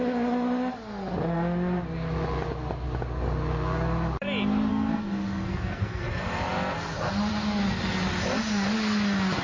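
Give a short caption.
Ford Escort Mk1 rally car's engine revving hard, its pitch repeatedly climbing and dropping with each gear change and lift as it is driven on a gravel stage.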